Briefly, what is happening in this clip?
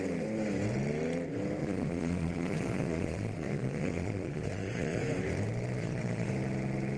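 Compact demolition derby car's engine running through short open exhaust stacks, revving up and falling back again and again as the car is driven around the arena.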